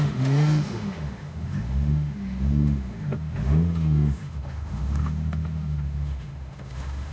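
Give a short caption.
Jeep Wrangler TJ engine working under load as it crawls over rocks and roots.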